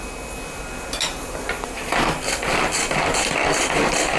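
Hand-pull string food chopper being pulled again and again, about three pulls a second, starting about two seconds in, its blades mashing boiled tomatoes. A couple of light ladle clinks come before.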